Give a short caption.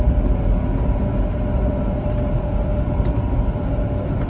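Interior of a Waratah Series 1 electric train slowing into a station: the traction motors whine in several steady tones, some of them sliding down in pitch as it brakes, over a low rumble of wheels on rail.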